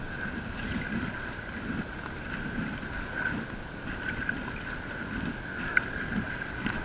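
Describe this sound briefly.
Stand-up paddle board paddle strokes pulling through calm water, with a steady faint high hum underneath and a few sharp clicks.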